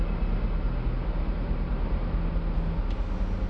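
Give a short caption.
Service boat's diesel engine running steadily, a constant low drone.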